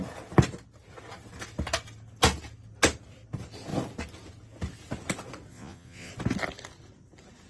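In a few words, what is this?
shovel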